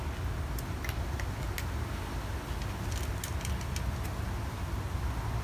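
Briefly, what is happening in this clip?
A cat eating dry kibble from a clear plastic dish.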